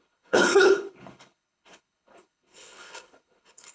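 A young man coughs once, hard, about half a second in, from the burn of a very hot Komodo Dragon chilli, followed by a faint breathy exhale.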